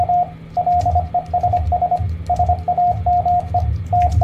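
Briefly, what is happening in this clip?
Morse code from a computer trainer sending random words at 25 words a minute: a single pure tone set to 700 Hz pitch, keyed on and off in dots and dashes with short gaps between words.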